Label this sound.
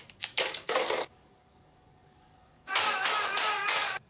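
man's voice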